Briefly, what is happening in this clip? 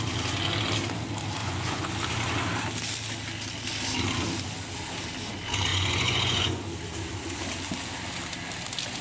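Chevrolet Silverado pickup's engine running under load while off-roading.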